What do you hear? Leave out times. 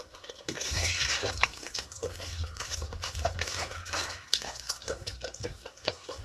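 Wooden spoon and chopsticks stirring and scooping saucy spicy octopus rice in a plastic takeout bowl, with many small clicks and scrapes of the utensils against the bowl.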